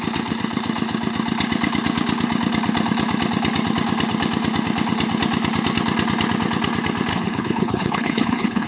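Single-cylinder diesel engine of a công nông two-wheel tractor cart chugging steadily with a rapid, even beat as it pulls a load of bananas through mud, growing slightly louder as it approaches.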